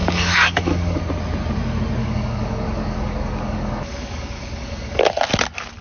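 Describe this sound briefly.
Car tyre rolling slowly over plastic toys on concrete, with the car's engine running low underneath.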